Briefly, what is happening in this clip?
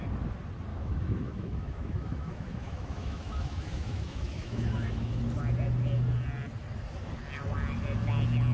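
Ford Explorer SUV engine running as the vehicle moves off.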